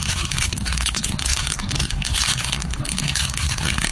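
Clear plastic wrapping crinkling and crackling as it is handled and pulled off a small metal keychain, a dense, irregular run of sharp crackles.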